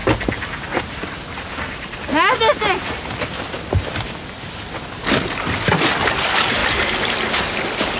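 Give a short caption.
Film storm ambience.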